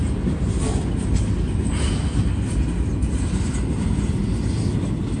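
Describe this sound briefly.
Freight cars of a long train rolling past on the rails: a steady low rumble, with a few brief high squeals from the wheels.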